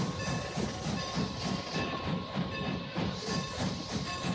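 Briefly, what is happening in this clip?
Norfolk & Western J-class steam locomotive 611 standing with its machinery working.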